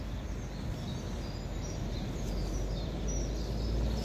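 Wind rumbling on the microphone beside the canal, with small birds calling in short high chirps. A brief sharp noise sounds near the end.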